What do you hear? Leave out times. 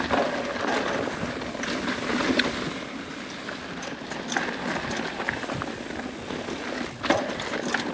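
Mountain bike rolling over rocky, gravelly singletrack: tyres crunching on loose rock, with many small knocks and rattles from the bike as it rides over the rough ground.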